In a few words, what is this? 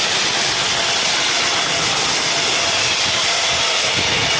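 freight train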